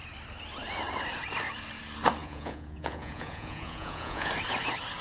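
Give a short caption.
Traxxas Slash 2WD RC truck's Castle 5600kv brushless motor whining up and down as it drives over loose dirt.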